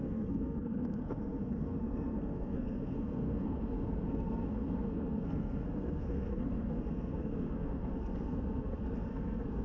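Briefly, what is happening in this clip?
Wind rushing over a bicycle-mounted camera's microphone at about 30 mph, mixed with tyre noise on asphalt: a loud, steady noise.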